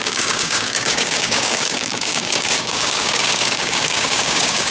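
A zip-top plastic bag holding a tilapia fillet and panko-Parmesan breadcrumb mix shaken hard by hand to coat the fish: steady crinkling of the plastic with rapid crackly ticks of crumbs rattling inside.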